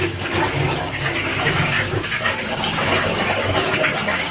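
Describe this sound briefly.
Clothes being hand-washed in a basin of water: wet fabric sloshing, splashing and being scrubbed, with a few sharper splashes.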